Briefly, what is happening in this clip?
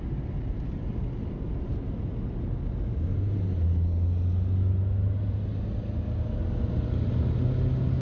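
Saab 9000 driving at speed, heard from inside the cabin: a steady engine drone over tyre and road noise.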